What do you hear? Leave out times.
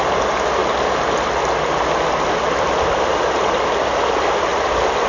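Wide, shallow river flowing steadily over a gravel bed, an even rush of running water.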